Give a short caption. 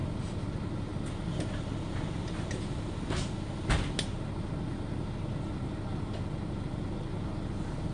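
Steady engine and running rumble of a Mercedes-Benz O530 Citaro G articulated bus, heard from inside the cabin.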